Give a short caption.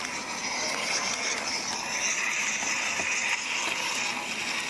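Fireworks display.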